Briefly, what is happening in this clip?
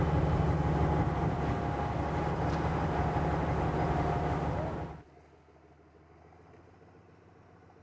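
Narrow-gauge diesel locomotive engine running with a steady low drone. After a sudden cut, a quieter train sound swells and fades away as it passes.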